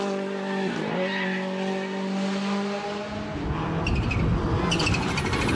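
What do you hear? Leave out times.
Rally cars driven hard on a tarmac stage, several in turn: engines rev high, drop back at gear changes and lift-offs, and climb again, over and over.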